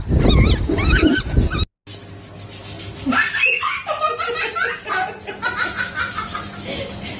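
A small dog yelping over loud rumbling noise, then after a brief break a person laughing in repeated bursts.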